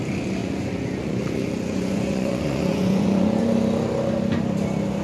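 A motor vehicle engine running steadily close by, growing louder toward the middle and easing off near the end.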